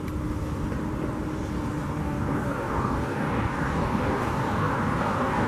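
Road traffic: a vehicle approaching, its road noise growing steadily louder.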